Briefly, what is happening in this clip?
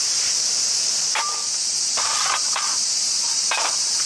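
A steady, high-pitched chorus of summer insects, the loudest sound throughout.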